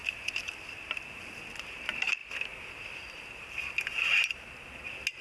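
Metal climbing stick being unstrapped from a tree trunk: scattered clicks and knocks of the stick and its cam cleat as the rope is worked free. About four seconds in, a rasp rises as the rope is pulled through the cleat, and a sharp click follows about a second later. A steady high-pitched drone runs underneath throughout.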